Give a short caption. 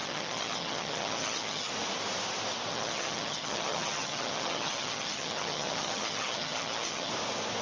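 Steady rushing machinery noise with a faint low hum, from a steel coil cut-to-length line running. No distinct shear strokes stand out.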